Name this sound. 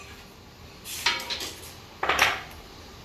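hammer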